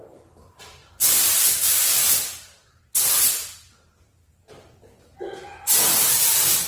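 Spray gun spraying primer in three bursts of hiss as the trigger is pulled for each pass: about a second and a half, then a short one, then about a second. Each burst fades out as the trigger is let go.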